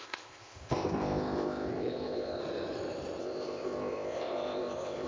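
Handheld gas torch lighting firewood: a few sharp clicks, then the burner catches about half a second in and burns with a loud, steady rushing noise.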